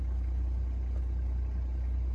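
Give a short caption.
A game-drive vehicle's engine idling, a steady low rumble.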